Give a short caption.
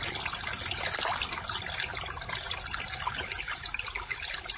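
Brook water trickling steadily through a beaver dam of sticks, with scattered small ticks and splashes.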